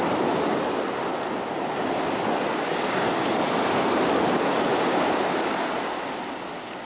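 Sea surf washing onto a sandy beach: a steady rush of breaking waves.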